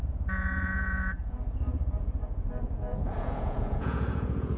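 A motorcycle engine runs low and steady in traffic. A vehicle horn gives one short blast about half a second in, a warning honk at a car cutting into the lane. About three seconds in, a louder rushing noise joins.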